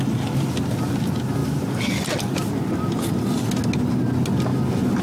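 Steady low road rumble of a moving car heard from inside the cabin, with a few light clicks and a brief rustle about two seconds in.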